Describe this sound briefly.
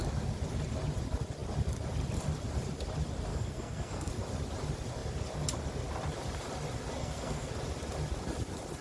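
Wind buffeting the microphone over the steady low rumble of a small fishing boat's engine.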